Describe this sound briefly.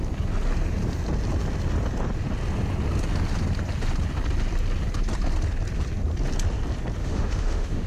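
Wind buffeting a camera microphone as an enduro mountain bike descends a dry dirt trail, over a steady rumble of tyres on dirt. Frequent small clicks and rattles come from the bike over rough ground.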